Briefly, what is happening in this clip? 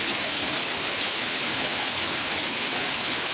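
Waterfall pouring over a rock ledge into a pool: a steady, loud rush of falling water with a bright hiss and no let-up.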